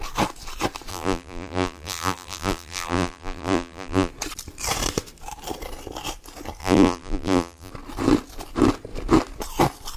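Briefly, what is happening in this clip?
Freezer frost being bitten and chewed close to the microphone.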